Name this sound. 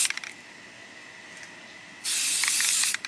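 spray paint can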